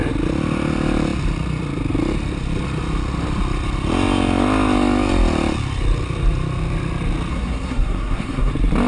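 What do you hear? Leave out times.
Yamaha dirt bike engine being ridden on a rough woods trail, revving up and down with the throttle, with a few sharp knocks and rattles from the bike over the rough ground.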